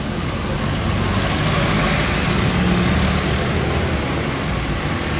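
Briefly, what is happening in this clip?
Busy street traffic: cars and motorcycles running and passing, with voices in the background.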